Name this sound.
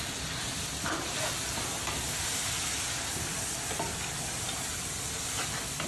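frying food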